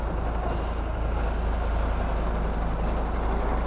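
Articulated lorry's diesel engine running with a steady low rumble as the truck slowly manoeuvres on a narrow road.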